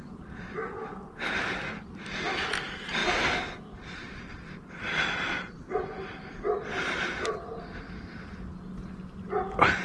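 A person breathing heavily close to the microphone, in irregular breaths about every one to two seconds.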